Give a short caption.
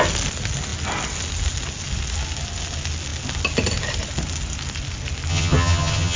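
Oil sizzling steadily on a large flat griddle where egg-filled pancakes are fried, with a few sharp clicks and knocks scattered through.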